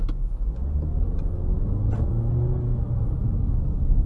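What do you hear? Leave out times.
Engine and road noise of a car heard through its dashcam: a steady low rumble.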